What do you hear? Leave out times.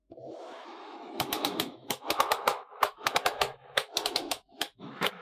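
Small magnetic balls clicking and snapping together.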